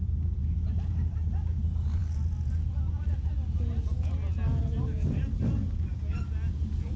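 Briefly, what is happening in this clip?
Race car engines running, a loud steady low drone, with voices over it.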